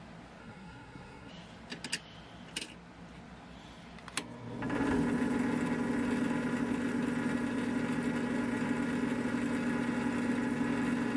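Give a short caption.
A few light clicks.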